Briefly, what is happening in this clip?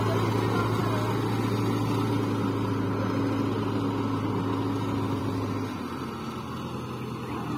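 JCB backhoe loader's diesel engine running steadily at working revs.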